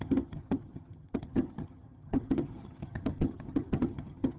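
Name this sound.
fireworks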